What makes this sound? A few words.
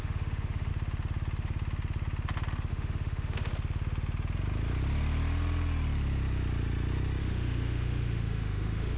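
motorcycle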